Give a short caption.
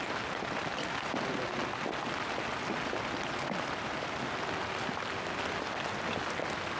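Steady rain falling on wet stone paving, a continuous hiss broken by many short, sharp taps of drops.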